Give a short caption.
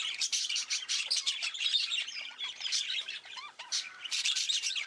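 A flock of budgerigars chattering without a break, many birds calling at once in a dense, high-pitched mix of chirps and calls.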